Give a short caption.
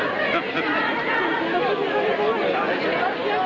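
Crowd chatter, many voices talking at once in a dense, steady babble.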